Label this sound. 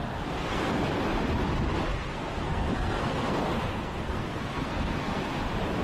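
ocean waves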